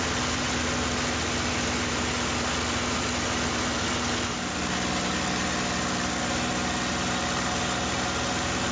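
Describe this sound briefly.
Packard Merlin V-1650-7 V12 engine and propeller of a P-51D Mustang running steadily at flight power, heard from inside the cockpit in aerobatic flight.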